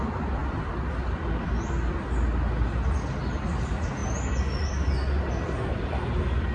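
Outdoor background noise: a steady low rumble with faint, short high chirps over it, and one short sharp click near the end.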